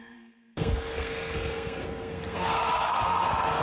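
A man breathing close to a phone microphone outdoors, with one louder breath about three seconds in, just before he speaks. A faint steady hum runs under it. Before that there is a moment of dead silence at an edit.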